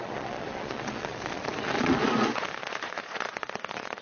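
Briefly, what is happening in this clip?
Sharp knocks and clicks as eggs, a wooden spoon and a cup are handled on a wooden table, over a steady hiss.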